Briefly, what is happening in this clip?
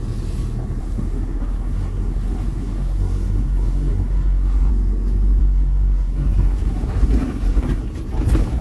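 Camper van driving slowly, its engine and road rumble heard from inside the cab.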